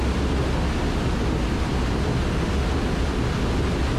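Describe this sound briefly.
60-inch Orbinox fixed cone valve discharging at full flow, its cone of spray rushing out into the concrete chamber: a loud, steady rush of water, heaviest in the low end.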